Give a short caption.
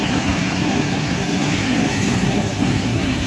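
Empty freight train of flatcars rolling past, with a steady rumble of wheels on the rails.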